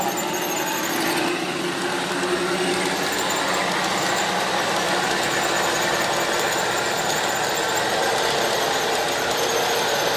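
G scale model freight cars rolling past on track, their wheels making a steady rolling noise with a faint high squeal that comes and goes.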